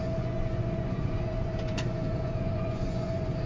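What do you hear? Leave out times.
Case IH Maxxum 145 tractor and the Kuhn VB 3160 round baler it pulls, heard from inside the tractor cab: the engine runs steadily while baling straw, with a steady whine over it and a few sharp clicks.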